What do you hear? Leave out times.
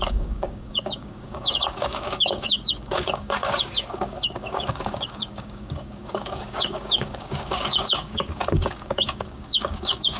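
Barnyard-mix chicks peeping: short, high calls that come in busy clusters, over frequent light taps and rustling as they peck and scratch in pine shavings.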